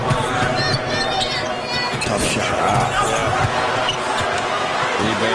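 Live basketball game sound in a large arena: the ball dribbling on the hardwood floor, sneakers squeaking, and a steady crowd din.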